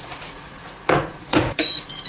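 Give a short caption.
Kitchen dish sounds: scattered clinks and knocks of a glass bowl and pot.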